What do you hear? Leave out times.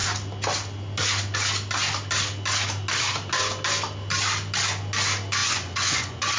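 Industrial fork-type dough mixer kneading a large batch of bread dough.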